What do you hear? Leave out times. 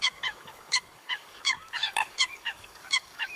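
Eurasian coots calling in a rapid, dense run of short sharp calls and clicks, several birds overlapping. This is a trappers' lure recording of rival coots calling competitively.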